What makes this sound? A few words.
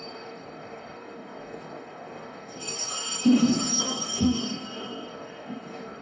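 bell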